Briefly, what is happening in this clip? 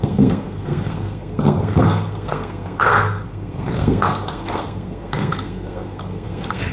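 Spatula stirring a chopped corn salad in a stainless steel mixing bowl, scraping and knocking against the metal on each stroke.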